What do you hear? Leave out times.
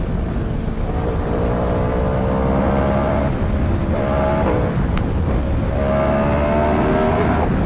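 Yamaha R1's crossplane inline-four with an Austin Racing exhaust accelerating hard, its note rising in pitch and dropping back at three upshifts, under heavy wind noise on the microphone.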